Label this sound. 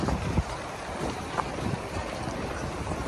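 wind noise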